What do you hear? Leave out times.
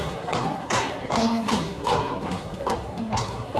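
Horse hooves clip-clopping at a walk.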